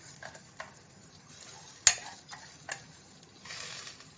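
A metal spoon stirring rice and moong dal in a steel pressure cooker, scraping and tapping against the pan in a handful of sharp clicks, the loudest about two seconds in, with a brief hiss of shifting grains near the end.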